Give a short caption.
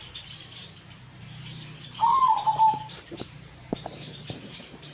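Local-strain zebra dove (perkutut) cooing.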